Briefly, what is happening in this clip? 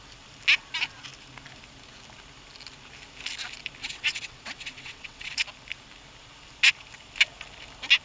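Heterotrigona itama stingless bees moving about inside the hive close to the microphone: irregular sharp clicks and brief crackles over a faint low hum.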